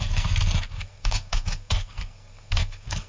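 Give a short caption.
Typing on a computer keyboard.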